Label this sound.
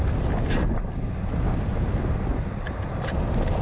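wind noise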